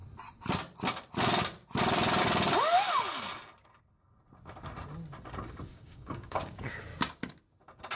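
Power ratchet on a long extension spinning out an 18 mm control arm bolt: a few short bursts, then one longer run of about a second and a half. Lighter clicks and clinks of the tools on metal follow.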